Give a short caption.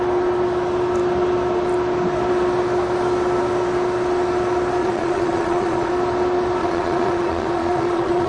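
Readco twin-shaft continuous mixer running: its electric drive motor and gear reducer turning the stainless steel twin-shaft agitators, with a steady mechanical whine.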